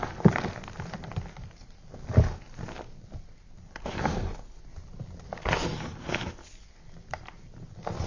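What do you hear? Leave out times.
Hands crushing and crumbling blocks of gym chalk: irregular dry crunching and crackling, with crumbs and powder falling back into a bin of crushed chalk. A few sharper, louder crunches stand out.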